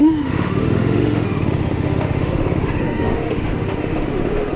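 Motorcycle engine running while riding along a road. The revs rise and fall once near the start, then hold steady under a rush of road and wind noise.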